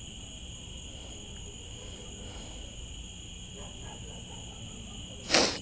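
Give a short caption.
Crickets chirping steadily in a continuous night chorus.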